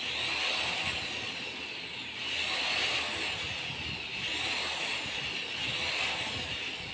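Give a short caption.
Handheld electric drill running.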